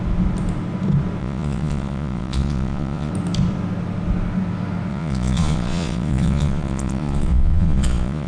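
Scattered faint clicks of a computer keyboard and mouse being used, over a low steady hum.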